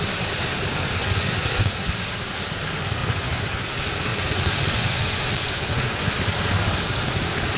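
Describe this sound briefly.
Electric model train running on three-rail tinplate track, heard from a car riding in the train: a steady loud rumble of motor and wheels on the rails, with a few louder clicks now and then.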